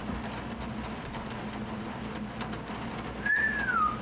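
A person whistling one short note that gliding down in pitch about three and a half seconds in, over a steady low hum.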